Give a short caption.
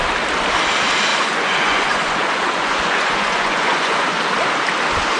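Steady rushing of a flowing trout creek.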